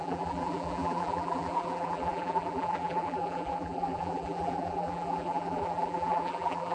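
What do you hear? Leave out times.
Wind rushing over a hang glider and its wing-mounted camera in flight.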